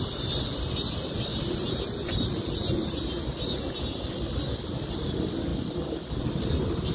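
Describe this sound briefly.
Wind buffeting the microphone in a steady low rumble.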